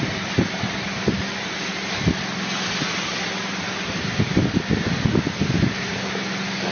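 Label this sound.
hand saw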